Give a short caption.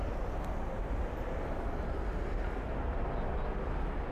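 Steady city street noise with a low traffic rumble.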